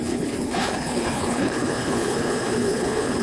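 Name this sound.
torch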